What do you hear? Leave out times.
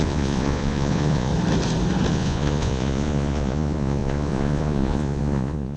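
Wind buffeting the microphone, over a steady low drone of motorboat engines running through the inlet.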